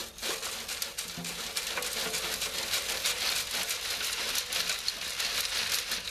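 Soil being shaken through a round garden sieve (riddle): a dense patter of grit and earth rattling in the mesh and falling into a wheelbarrow, like rain on a surface.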